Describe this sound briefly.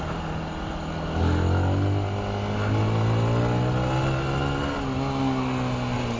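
Honda CBR125's single-cylinder engine pulling through the gears under a steady rush of wind.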